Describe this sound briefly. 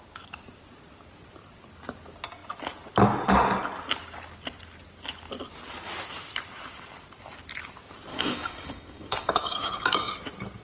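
A person chewing and crunching a mouthful of green papaya salad and rice. A few sharp knocks of spoon and fork on the plate come through.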